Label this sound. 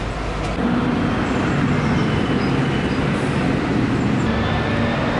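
road traffic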